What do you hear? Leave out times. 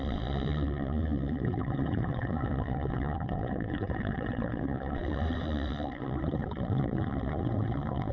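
Underwater sound of a scuba diver breathing through a regulator: a steady rumble of bubbles.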